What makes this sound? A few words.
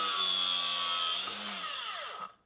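angle grinder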